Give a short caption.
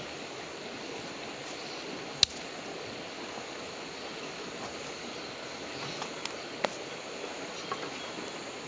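Sticks and twigs being laid into a small folding steel wood stove, giving a handful of sharp clicks and knocks.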